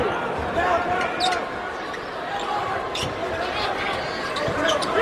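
Basketball being dribbled on a hardwood court, with sneakers squeaking and an arena crowd murmuring and calling out.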